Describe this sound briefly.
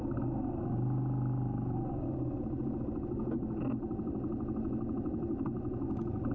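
Classic Suzuki motorcycle engine running steadily under way, its pitch rising and falling as the revs change.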